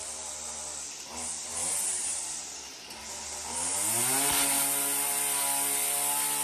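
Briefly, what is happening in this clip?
String trimmer engine running as its line cuts grass along a concrete edge.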